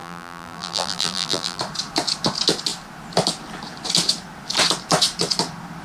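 A magpie's claws clicking and tapping on a hard laminate floor as it walks and hops about: quick, irregular runs of light ticks starting about half a second in.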